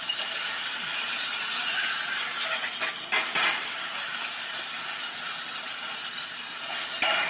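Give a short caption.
Metal push sleds scraping across asphalt: a steady, gritty hiss.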